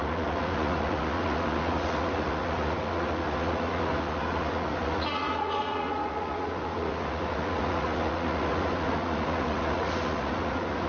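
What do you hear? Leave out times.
Diesel locomotive hauling a passenger train into the station, its engine running with a steady drone over the rumble of the cars on the rails.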